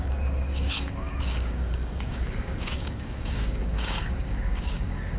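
Raw pieces of kuche fish (mud eel) squishing and rubbing against an earthenware bowl as hands mix them with salt and turmeric: a series of short, soft, wet squelches about once a second.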